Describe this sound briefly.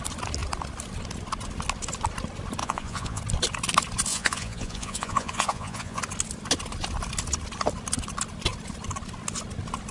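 Close-miked eating sounds: a rapid, irregular run of wet chewing clicks and lip smacks, with fingers mixing rice and curry on the plate.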